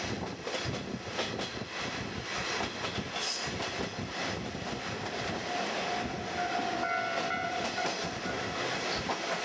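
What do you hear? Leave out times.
KiHa 48 diesel railcar running at speed, heard from its open-windowed trolley car: steady wheel and rail clatter with wind rush.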